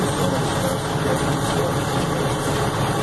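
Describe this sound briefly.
Loader-mounted rotary snowblower running steadily under load, its heavy engine and blower throwing a tall plume of snow.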